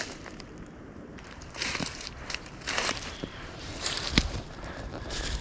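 Footsteps crunching and rustling through dry fallen leaves on a forest floor, an uneven step about every second, with one louder thump about four seconds in.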